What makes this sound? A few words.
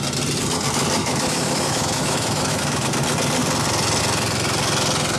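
car engine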